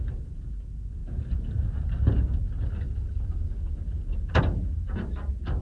Dual contact microphone recording of a few flies stuck between a closed window and a protective anti-insect aluminium mesh, crawling and bouncing.
Lazdijų rajono savivaldybė, Alytaus apskritis, Lietuva, 8 June